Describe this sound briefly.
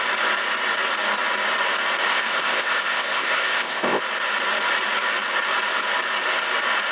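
Ghost box sweeping radio frequencies.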